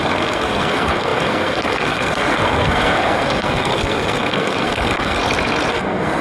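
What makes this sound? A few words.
wind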